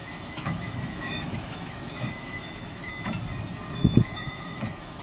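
Wind chimes ringing irregularly in the storm gusts, with wind rumbling on the microphone and a loud low buffet about three and a half seconds in.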